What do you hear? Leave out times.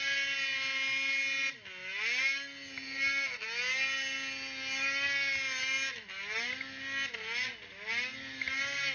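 Ski-Doo Freeride 800 snowmobile's two-stroke engine running at low throttle with its pitch wavering.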